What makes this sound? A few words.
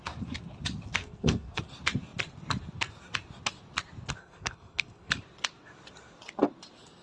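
footsteps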